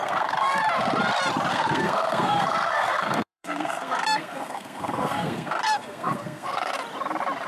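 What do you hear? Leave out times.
A large flock of sandhill cranes calling, many overlapping calls at once.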